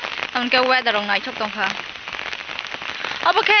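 Steady rain pattering on the surface of a pond. A voice sounds over it in the first half and again near the end.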